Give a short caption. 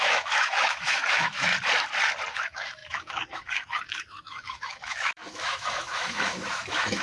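Many small freshwater snail shells clicking and rattling against wet concrete as hands rub them in a thin layer of running water, with water trickling.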